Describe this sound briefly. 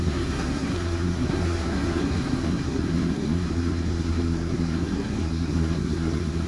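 Shacman F3000 dump truck's diesel engine running steadily while the truck drives along, heard from inside the cab with road noise: a steady low drone with a faint tone above it.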